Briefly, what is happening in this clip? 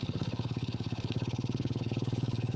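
Small motorcycle engine running steadily while being ridden, a continuous low hum.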